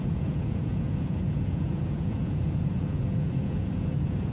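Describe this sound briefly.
Jet airliner cabin noise heard from a window seat over the wing: the engines and airflow making a steady low rumble on the approach to landing.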